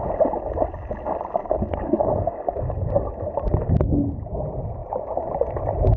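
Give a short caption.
Muffled underwater noise picked up by a camera moving through the water, a steady low rushing and sloshing. A few faint clicks are heard.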